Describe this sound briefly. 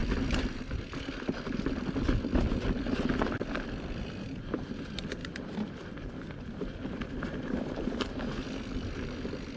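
Mountain bike being ridden along a dirt singletrack trail: knobby tyres rolling over tacky dirt.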